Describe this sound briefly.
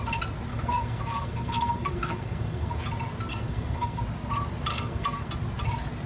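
Light, irregular tinkling of short ringing tones, each a brief strike with a little ring, over a faint low steady hum.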